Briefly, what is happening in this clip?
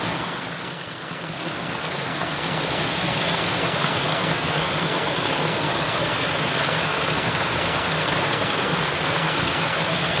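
Mountain creek running over rocks.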